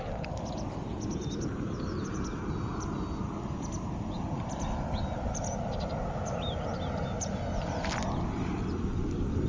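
Outdoor ambience: a steady low rumble of wind on the microphone, with birds chirping throughout.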